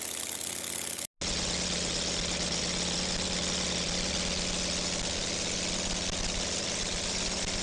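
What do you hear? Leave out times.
A 1/3-scale model of the Kinner B5 five-cylinder radial aero engine running and turning its propeller, a steady unbroken engine note.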